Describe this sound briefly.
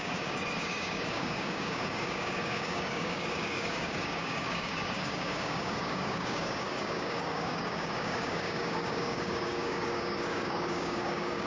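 Elastic tape dyeing and finishing machine running: a steady, even whir with faint constant whines over it.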